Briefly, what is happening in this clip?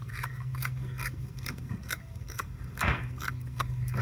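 Carving knife slicing shavings from a wooden spoon blank.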